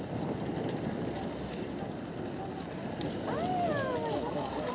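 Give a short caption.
Wind buffeting the microphone and sea water sloshing aboard a whale-watching boat, with faint people's voices in the background. The sound jumps abruptly several times at edits, and in one stretch a steady low engine-like hum joins in.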